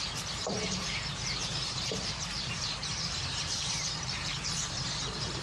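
Birds chirping, many short high chirps overlapping throughout, with one louder short falling call about half a second in and a fainter one a little later, over a steady low hum.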